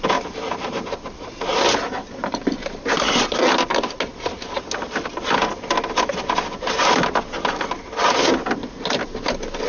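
Power plugs being pushed into a portable solar generator's AC outlets while cords are handled: irregular small clicks and knocks with soft rustling between them.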